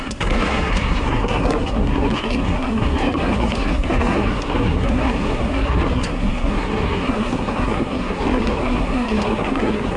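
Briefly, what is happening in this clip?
Hardtail mountain bike riding a dry dirt trail: tyres rolling over the ground with scattered knocks and rattles over bumps, under wind noise on the action camera's microphone.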